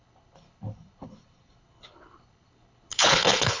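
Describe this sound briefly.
Short bursts of crackling rustle with light taps and clicks between them, as a carburetor cover plate is handled and laid onto the intake manifold's carb pad.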